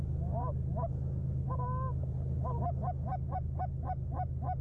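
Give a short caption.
Canada goose honks and clucks: a few single calls.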